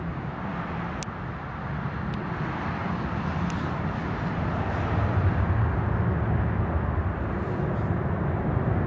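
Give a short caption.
Jet engines of a large twin-engine airliner climbing out overhead.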